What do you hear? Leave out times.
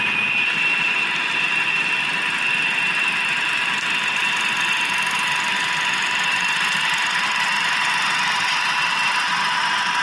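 HO scale model diesel locomotives running on the track, giving a steady high-pitched electric whine with a hiss of wheel and track noise.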